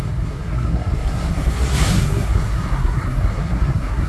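Steady low rumble of road and engine noise heard from inside a moving car. A brief rushing whoosh comes about two seconds in as an oncoming vehicle passes.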